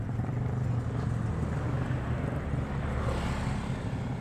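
Road traffic going by, with a vehicle passing close about three seconds in, its noise growing and then fading.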